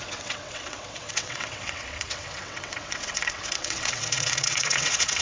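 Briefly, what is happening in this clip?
Bacon-and-cheese sandwich sizzling and crackling between the hot plates of a Tefal OptiGrill Elite contact grill.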